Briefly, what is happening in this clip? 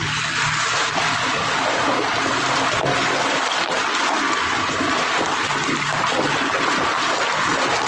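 Steady rushing of a shallow river flowing over stones, with a few faint clicks.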